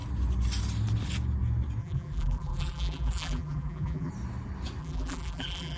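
Yu-Gi-Oh trading cards being slid and flipped one behind another by hand: faint, scattered soft swishes of card rubbing on card.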